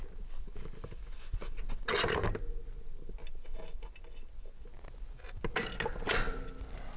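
Small metal clicks and scrapes of hardware being fitted by hand as a gate opener's arm is seated on its steel post bracket with a bushing and pin. A louder scrape about two seconds in, and two sharp clicks near the end.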